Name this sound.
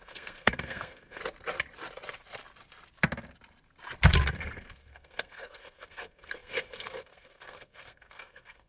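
slime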